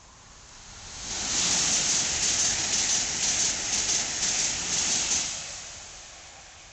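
Amtrak Acela Express electric trainset passing close by at speed: a rush of wheel and air noise that swells about half a second in, stays loud for about four seconds, then fades as the train draws away.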